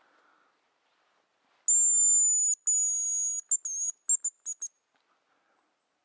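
Hazel grouse decoy whistle blown close by, imitating the bird's call: two long, thin, very high whistles, then a wavering note and a quick run of short notes.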